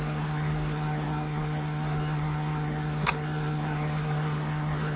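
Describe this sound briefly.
Steady loud electrical hum on the audio feed.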